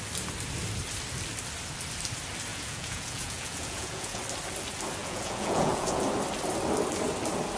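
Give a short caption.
Steady rain falling.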